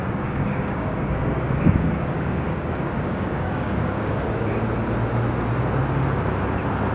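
Steady city-street traffic ambience: a low rumble and hiss of passing and idling vehicles, with a single short knock about one and a half seconds in.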